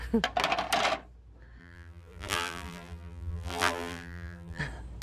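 Hard plastic serving platters clacking and scraping against each other and the metal store shelf as they are handled: a cluster of clacks in the first second, then two short rattles, over a steady low hum.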